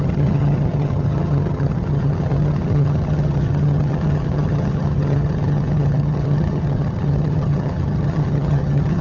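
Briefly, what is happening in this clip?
Simulated Boeing 777 engine and runway noise on the takeoff roll and climb-out: a loud, steady low rumble with a thin, steady high whine over it.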